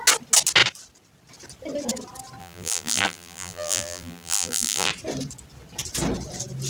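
Paper and tape crackling and rustling as hands press decorations onto a paper kite: short, sharp crinkles in a few clusters, near the start, about two and a half seconds in and about four and a half seconds in.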